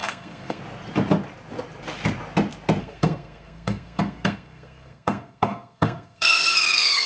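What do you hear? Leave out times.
Irregular sharp knocks of wooden trim pieces being tapped into place in a plywood door arch.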